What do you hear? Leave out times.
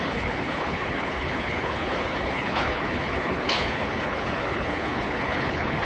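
Steady even rushing noise with a faint high steady whine running through it. A few sharp clicks cut in.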